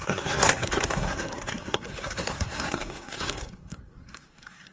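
Frozen green beans added to a stainless steel dog bowl of dry kibble: a dense crinkling and clattering that stops about three and a half seconds in, followed by a few small clicks.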